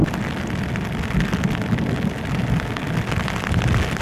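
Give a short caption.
Rain pattering steadily on a thunderstorm day.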